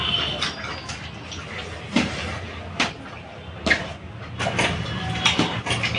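Eating by hand: wet chewing and mouth smacks, with fingers mixing rice and egg on steel plates, making an irregular string of short clicks and smacks.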